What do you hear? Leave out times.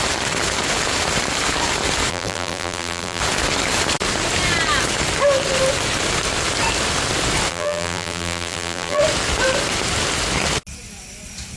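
Heavy rain pattering on a camping tarp, with water splashing as it pours off the tarp's edge, a dense crackle of drops.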